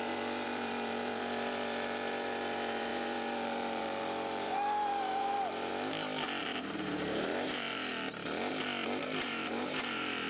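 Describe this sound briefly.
Motorcycle engine held at high, steady revs during a burnout, spinning the rear tyre in place.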